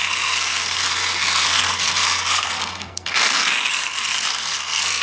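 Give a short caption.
Toy remote-control car driving across a concrete floor.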